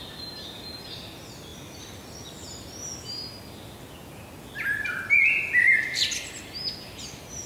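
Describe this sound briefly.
Birdsong.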